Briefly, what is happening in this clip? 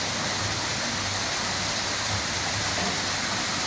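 Steady rush of running water in a koi pond, an even hiss that does not change.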